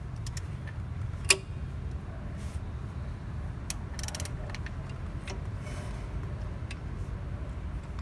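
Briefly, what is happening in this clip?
Scattered metallic clicks and clinks from hand work at the timing end of a BMW M62 V8, over a steady low rumble.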